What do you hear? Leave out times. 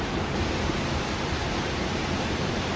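Verzasca River whitewater rapids rushing steadily through a rock channel.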